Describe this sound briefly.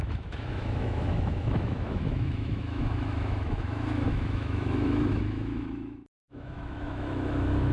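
Motorcycle engine heard from on board while riding at low speed, its pitch rising and falling with the throttle, with road and wind noise underneath.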